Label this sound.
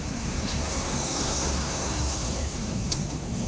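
road traffic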